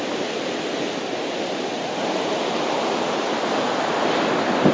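Steady rush of ocean surf breaking on a sandy beach, with wind on the microphone and a brief louder bump just after four and a half seconds in.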